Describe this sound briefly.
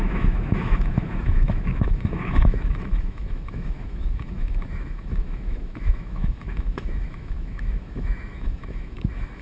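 A horse's hoofbeats thudding irregularly on soft earth at speed, with wind rumbling on the helmet-mounted camera's microphone.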